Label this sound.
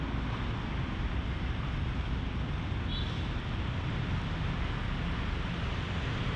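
street traffic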